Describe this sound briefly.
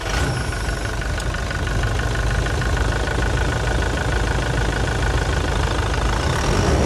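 2021 Toyota Hilux's 204 hp 2.8 turbodiesel engine running with the bonnet open, with a steady high whine over the engine note.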